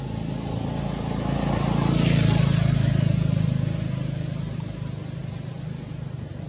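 A motor vehicle driving past: its engine hum and hiss swell to a peak about two and a half seconds in and then fade away.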